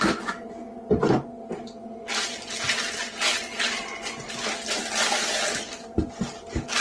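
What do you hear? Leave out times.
Packaging being handled as a drone's carrying case is taken out of its box: rustling and sliding noises with a few light knocks.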